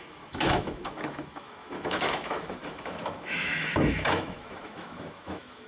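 An interior door being opened and closed: a few clicks and knocks from the knob and latch, with a short scrape and then the loudest thump about four seconds in.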